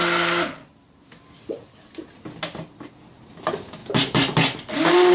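Stick blender mixing cold-process soap batter in a plastic bucket, run in bursts to bring the oils and lye solution to trace. It runs steadily, cuts off a little under half a second in, and starts again about four and a half seconds in, winding up to speed. In the pause between, a few light knocks and clicks.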